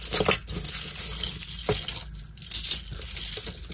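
Tangled jewelry chains and beads jingling and clinking while being handled and pulled apart, with scattered small clicks and a couple of sharper clinks about half a second and two seconds in.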